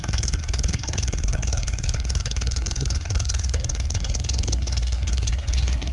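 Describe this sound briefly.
1953 Willys pickup's engine idling steadily.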